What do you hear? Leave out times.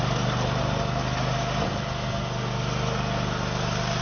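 Kohler Pro 725cc two-cylinder gas engine of a Toro Z Master 5000 series zero-turn lawn mower running steadily.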